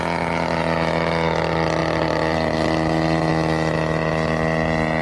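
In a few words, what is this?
model airplane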